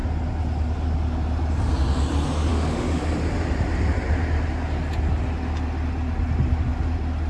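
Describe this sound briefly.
Chevrolet Camaro's engine and exhaust running with a steady low rumble as the car rolls slowly, getting gradually louder.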